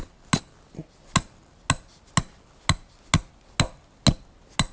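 Tent stake being driven into the ground with steady hammer blows, about two a second, each strike sharp with a short metallic ring; about eleven blows, with a brief pause after the second.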